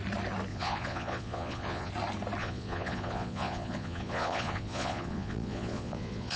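A metal spoon stirring milk as it boils down in a metal pan: irregular swishing, scraping strokes, about one or two a second, over a low steady hum. A single sharp click near the end is the loudest sound.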